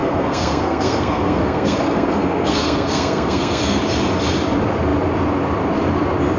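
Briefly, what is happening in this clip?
MTR Island Line M-Train running at speed, heard from inside the car: a steady loud rumble of wheels and running gear.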